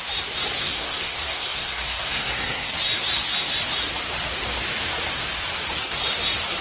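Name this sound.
bird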